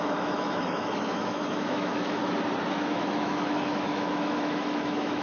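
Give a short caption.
Jet aircraft engine running on a flight line.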